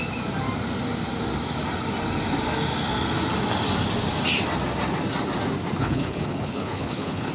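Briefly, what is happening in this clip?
Heavy fuel tanker trucks driving past, a steady rumble of diesel engines and tyres on the road.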